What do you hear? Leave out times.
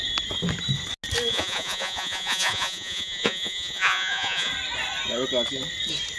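A kitchen knife sawing and scraping through raw pork on a plastic bag, over the steady high chirring of night insects.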